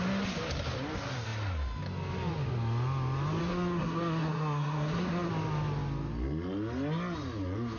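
Side-by-side UTV engine revving, its pitch rising and falling, then swinging up and down quickly several times near the end.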